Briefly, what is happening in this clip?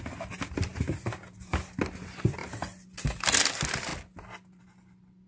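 Paper and tissue-paper wrapping rustling and crinkling under a hand, in irregular bursts with pauses and a few sharp knocks of box handling.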